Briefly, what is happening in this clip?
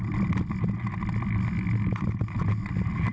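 Loud, steady rumble of wind and trail vibration on a camera carried by a mountain bike rolling down rocky dirt singletrack.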